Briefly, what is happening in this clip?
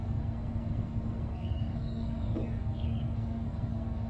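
Steady low diesel drone of a stopped passenger train idling.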